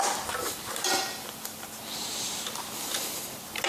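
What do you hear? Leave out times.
Scattered light plastic clicks and taps as plastic parts of a motorcycle fairing are handled and snapped into place.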